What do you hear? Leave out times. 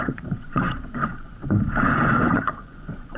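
Small waves lapping against the hull of a floating kayak, heard close up from the bow.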